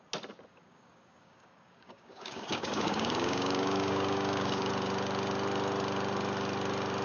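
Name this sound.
lawn mower engine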